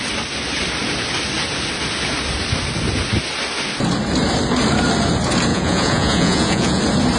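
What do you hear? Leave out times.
Hail and heavy rain pelting down in a steady hiss.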